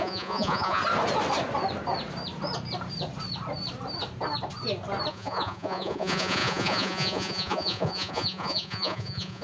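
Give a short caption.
Chickens clucking.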